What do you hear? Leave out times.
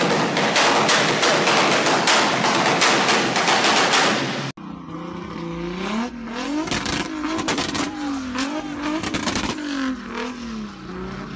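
Mitsubishi Lancer Evolution's turbocharged four-cylinder under full throttle on a dyno, its exhaust firing a rapid machine-gun string of bangs over the engine's rising revs.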